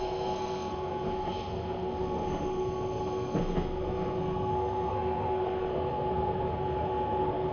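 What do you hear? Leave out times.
Nagoya Municipal Subway N3000-series train running, heard from inside the car: a steady rumble of wheels on rails under a held traction-motor whine.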